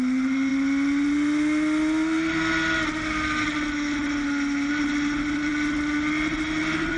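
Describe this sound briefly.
Sportbike engine running at speed under wind rush, heard from an onboard camera, its pitch rising and falling slowly as the bike drives through and out of corners.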